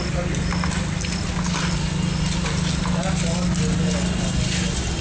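A small engine, likely a motorcycle's, running at a steady low idle, with faint voices and occasional knocks around it. A run of short high beeps repeats about every half second until about a second in.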